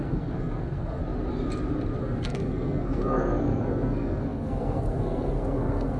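Steady low rumble of outdoor city ambience, with a few faint clicks scattered through it.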